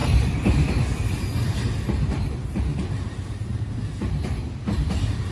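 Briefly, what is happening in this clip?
E235-1000 series electric train running along the platform.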